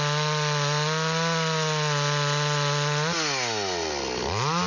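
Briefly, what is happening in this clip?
Chainsaw at full throttle, ripping a log lengthwise along the grain, its engine note holding steady under the load of the cut.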